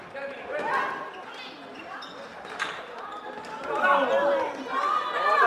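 Players' and spectators' voices calling and shouting across an indoor floorball game, getting louder near the end, with a few sharp clacks of floorball sticks striking the plastic ball.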